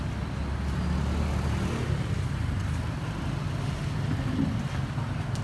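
Low, steady rumble of a motor vehicle engine running, with a faint tick near the end.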